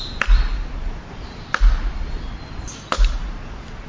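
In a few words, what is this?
axe chopping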